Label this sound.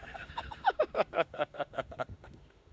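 golf club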